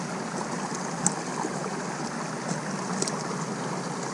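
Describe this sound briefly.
Steady rush of flowing river water, with scattered short clicks and rustles from a nylon cast net being handled as fish are worked free of the mesh.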